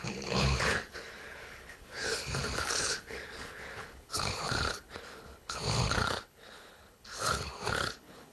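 A man snoring in his sleep: about five snores at an even pace, roughly one every two seconds.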